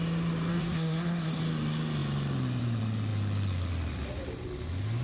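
Diesel engine of a pulling tractor running at high revs under load, its pitch steady and then dropping away over a second or so as the tractor and sled come to a stop. A quick rev follows near the end.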